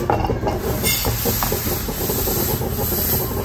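Dry barnyard millet (sama rice) being swept by hand off a ceramic plate into a pan: a steady soft rubbing and sliding of fine grains with a few faint ticks.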